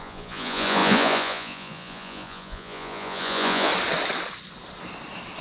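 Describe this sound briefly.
Small waves washing up on a sandy shore.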